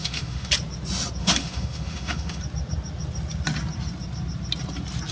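A cricket chirping steadily, a regular run of short high pulses several times a second, with scattered light clicks and rustles from a gloved hand rummaging through bark chips in a glass tank.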